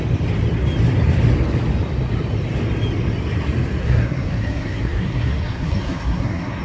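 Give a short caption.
Double-stack intermodal container well cars rolling past on the rails in a steady low rumble. The rumble gradually fades as the last car goes by and the train moves away.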